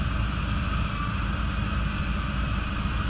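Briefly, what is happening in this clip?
Small-engine mini dragsters idling at the starting line: a steady low engine rumble that holds unchanged.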